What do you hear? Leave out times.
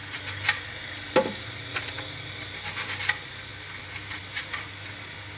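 A potato being slid back and forth over a mandoline slicer's blade: irregular scraping strokes with sharp clicks, over a steady low hum.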